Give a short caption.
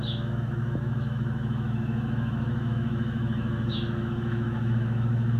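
A steady low hum, a little louder at times.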